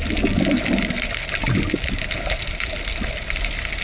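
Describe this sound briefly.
Water sloshing and gurgling around an underwater camera just below the surface, with scattered small clicks and bubbling.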